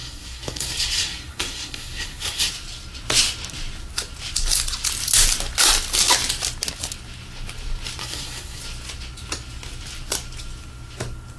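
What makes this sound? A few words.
card pack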